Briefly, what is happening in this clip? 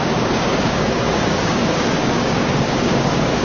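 Steady rushing noise aboard a moving canal tour boat, with no distinct knocks or tones.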